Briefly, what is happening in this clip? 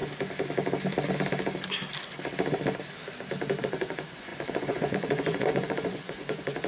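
3000-grit sandpaper backed by a flat metal block, rubbed back and forth along a steel knife blade in runs of quick rasping strokes with short pauses between.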